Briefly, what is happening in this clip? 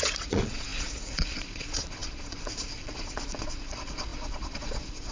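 Light scratching and scraping on a circuit board as the soldered joint at the base of an M8 battery post is cleaned.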